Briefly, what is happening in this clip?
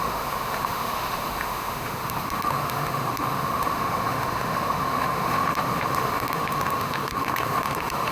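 Single-cylinder engine of a TVS Apache RTR 200 4V motorcycle running under way, its pitch rising and falling with the throttle, with a constant patter of sharp ticks from raindrops hitting the camera.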